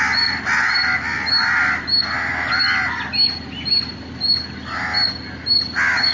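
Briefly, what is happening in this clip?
Indian palm squirrel calling.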